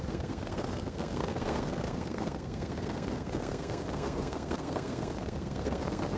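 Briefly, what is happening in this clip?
Dune buggy driving along a beach, its engine and tyres running under a steady rush of wind buffeting the microphone.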